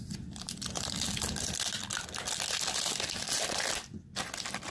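A Panini Threads basketball card pack's wrapper being torn open and crumpled by hand: a run of crinkling, crackling tears with a short pause about four seconds in.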